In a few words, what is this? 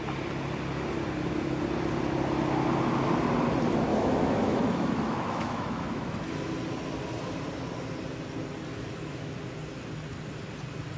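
engine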